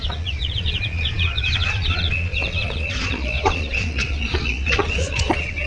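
A group of ducklings peeping in quick, high chirps, several a second, with a steadier high note joining about one and a half seconds in. A few faint knocks sound among the peeps.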